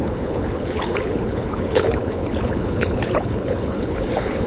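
Steady low wash of water and wind, with a few faint clicks about two and three seconds in.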